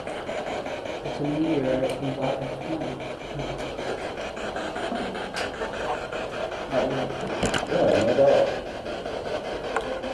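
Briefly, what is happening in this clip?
Steady hiss with faint, indistinct voices a couple of times and a few sharp clicks.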